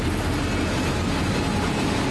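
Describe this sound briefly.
Heavy freight train, an M62 diesel locomotive hauling flat wagons loaded with steel blocks, rolling past on the rails. Its low rumble builds steadily louder, and faint thin high tones sit above it.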